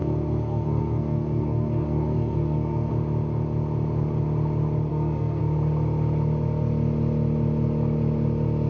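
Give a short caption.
Outboard motor running steadily at high throttle, pushing a small fishing boat at speed, with water rushing past the hull.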